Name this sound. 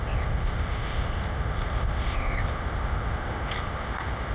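golf putter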